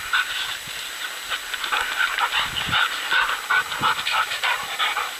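Vizsla panting, a steady run of short quick breaths.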